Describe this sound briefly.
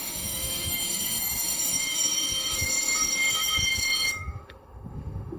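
Level-crossing warning bell ringing steadily while the red-and-white barrier arm lowers.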